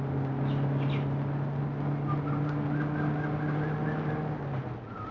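Car engine running steadily as a saloon car pulls up, its hum dropping away about four and a half seconds in as it comes to a stop. Birds chirp a few times near the start.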